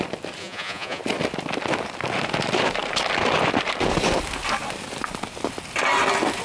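Wood campfire crackling and popping under bear ribs and beef steaks sizzling on a grill grate. The hiss swells twice, about two and a half seconds in and again near the end.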